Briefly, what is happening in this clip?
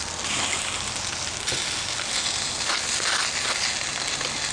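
American Wagyu burgers sizzling steadily on the charcoal grate of a Nomad portable grill, with a few faint short clicks and scrapes from a knife spreading mustard on buns.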